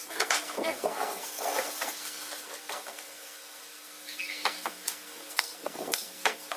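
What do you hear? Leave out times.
Wooden slats knocking and clattering against each other and the bench as they are handled and fitted into a rack frame, with wood rubbing on wood.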